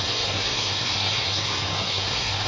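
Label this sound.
electric locomotive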